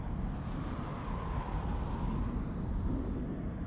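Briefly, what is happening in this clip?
Boeing 777 freighter's twin GE90 jet engines running as the aircraft taxis, a low rumble that grows gradually louder.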